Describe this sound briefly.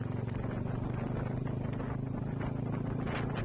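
Motorcycle engine running steadily under way, with wind rushing over the microphone.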